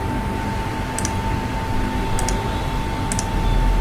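Computer mouse clicking: three pairs of quick clicks, about a second apart.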